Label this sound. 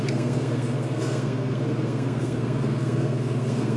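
hum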